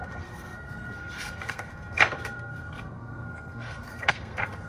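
A hardcover picture book being handled and opened: a few short paper rustles and taps, the sharpest about two seconds in, over a faint steady high tone.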